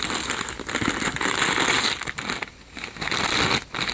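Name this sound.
wrapping paper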